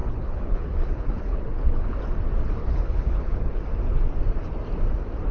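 Wind buffeting the microphone outdoors: a gusty low rumble that swells and eases irregularly.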